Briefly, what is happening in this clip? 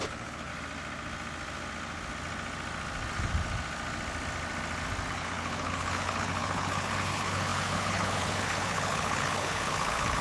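Tractor engines running steadily while pulling trailed sugar beet harvesters through the field, with the harvesters' lifting and cleaning gear working.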